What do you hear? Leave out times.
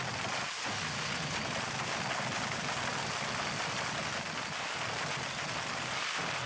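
Nitromethane-fuelled front-engine dragster engine running in place: a loud, steady, harsh rattle from its open exhaust that does not let up.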